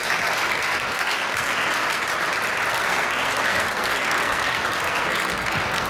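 Audience applauding, a dense steady clapping that dies down at the end.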